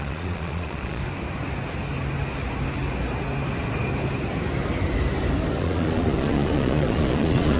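Metro-North M8 electric multiple-unit commuter train running in along the platform, its rumble growing louder as the cars pass close by.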